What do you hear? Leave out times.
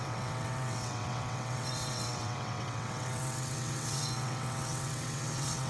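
Petrol brush cutter engine running at high revs while cutting grass, its pitch dipping and recovering several times as the blade takes load. Many short ticks of cut grass and debris striking the guard.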